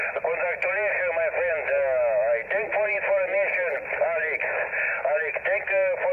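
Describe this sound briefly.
A distant amateur station's voice received on single sideband through a Yaesu FT-817 transceiver's speaker on the 20 m band: continuous talk with the thin, narrow sound of SSB radio audio.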